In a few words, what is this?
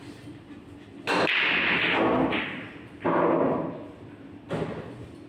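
thud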